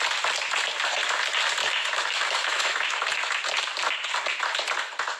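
Audience applauding: many hands clapping steadily, stopping just before the end.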